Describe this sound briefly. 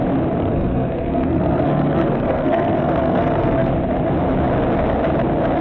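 Class 306 electric multiple unit pulling away from a station, heard from inside the carriage.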